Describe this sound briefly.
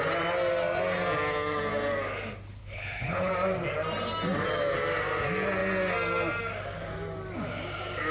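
A flock of ewes and lambs bleating over one another, call after call with hardly a break.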